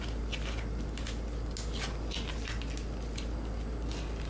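Small plastic sauce packets being opened and handled: faint, scattered snips, crinkles and clicks, a few sharper ones a couple of seconds in.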